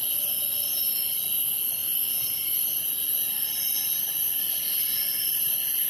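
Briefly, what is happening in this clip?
Bornean rainforest morning chorus: insects keep up a steady, high drone at two pitches while birds call now and then.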